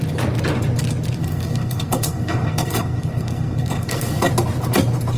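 Hand screwdriver driving small screws into a bracket on an aluminium A/C condenser: light scattered metal clicks and short scrapes, with two sharper clicks near the end. A steady low hum runs underneath.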